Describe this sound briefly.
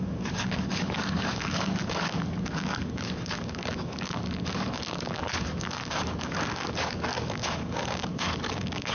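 Scissors snipping through bubble wrap, the plastic crinkling as it is handled: a faint, irregular run of small cuts and crackles.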